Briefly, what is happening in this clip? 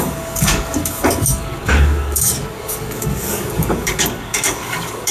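Hand tools clinking and tapping on a Lancaster bomber's metal elevator control rod and lever while the rod is being unbolted from the lever: a string of irregular metallic clinks and knocks.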